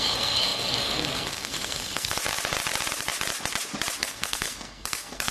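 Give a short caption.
A 200-gram ground fountain firework spraying sparks.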